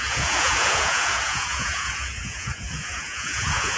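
Sea water rushing and splashing alongside a moving ferry, with wind gusting on the microphone.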